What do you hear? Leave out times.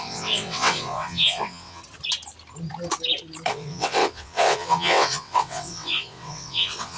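A pack of German Shepherds eating off the ground, making a run of small chewing and crunching clicks. Short high bird chirps repeat behind them.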